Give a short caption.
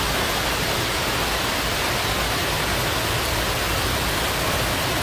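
Heavy rain pouring down in a thunderstorm, a steady, even rush of downpour with no breaks.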